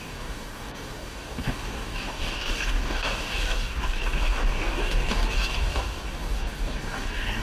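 Kayak paddle dipping and pulling through the water, with splashing and dripping that grow louder a couple of seconds in, over a steady low rumble.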